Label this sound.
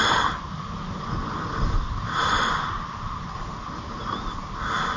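breathing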